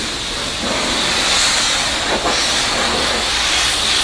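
Pressure-washer wand blasting a high-pressure jet of water onto a car's windshield and body: a steady loud hiss that gets louder about half a second in and cuts off suddenly near the end as the trigger is let go.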